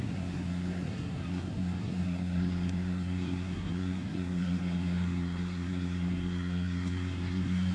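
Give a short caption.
Kubota M6040SU tractor's four-cylinder diesel engine running steadily as it tows a loaded trailer.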